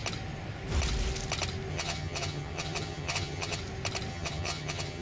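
Irregular sharp clicks and knocks, several a second, over a steady low rumble.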